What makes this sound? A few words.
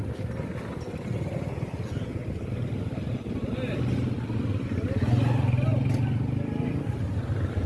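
motorcycle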